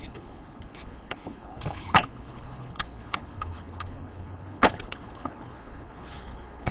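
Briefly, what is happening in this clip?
Irregular sharp clicks and knocks of hard objects being handled.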